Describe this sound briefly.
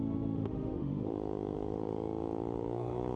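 Stomp 140 pit bike's single-cylinder four-stroke engine at racing speed from on board, the revs repeatedly climbing through the gears and dropping off sharply into corners, with wind rush throughout.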